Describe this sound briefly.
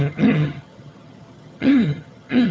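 A man clearing his throat and coughing in two bouts.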